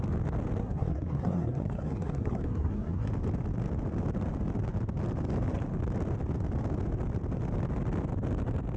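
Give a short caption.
Wind rushing over the microphone of a moving Indian Springfield motorcycle, with the bike's running and road noise beneath, at a steady cruising speed.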